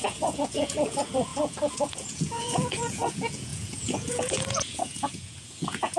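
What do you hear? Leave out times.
Backyard laying hens clucking and calling.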